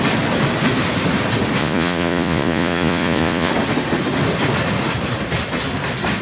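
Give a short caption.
Freight train cars rolling past, a steady rumble of steel wheels on rail with clickety-clack over the rail joints.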